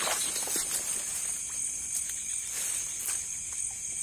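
Steady high chirring of night insects, with scattered soft rustles and clicks under it.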